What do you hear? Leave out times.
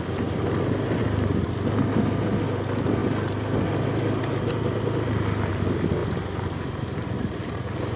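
Motorcycle engine running steadily while riding, over a rush of wind and road noise.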